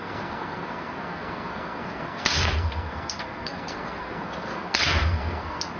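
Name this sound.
pistol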